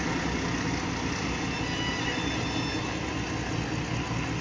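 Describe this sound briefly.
Indian Railways WDS-6 diesel shunting locomotive running as it passes slowly.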